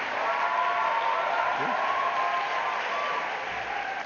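An audience of schoolchildren applauding, with high children's voices cheering through the clapping. It eases off near the end.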